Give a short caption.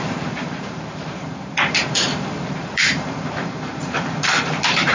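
Classroom room noise: a low, steady hum with scattered short clicks and knocks from desks, pens and papers being handled.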